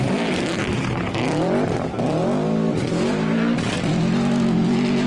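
Subaru Impreza rally car's flat-four engine revving hard under acceleration on a gravel stage. The pitch climbs and drops back at each gear change, then holds high near the end, with loose gravel crackling under the tyres.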